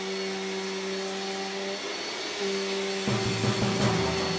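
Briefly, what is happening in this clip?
Vacuum cleaner running: a steady motor whine over a rush of air, starting abruptly.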